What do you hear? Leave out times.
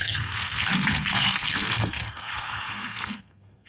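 Dry powdered red dirt poured in a stream into a tub of muddy water: a hissing, splashy pour in several long runs with short breaks.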